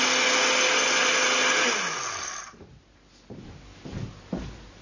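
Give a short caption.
Countertop blender with a glass jar grinding granola into crumbs.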